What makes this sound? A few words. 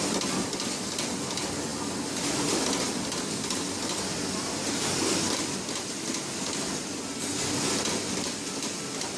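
corner pasting machine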